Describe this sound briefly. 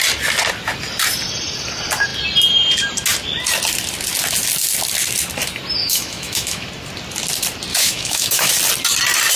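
Hard plastic playset parts clicking and clattering as they are handled and fitted together.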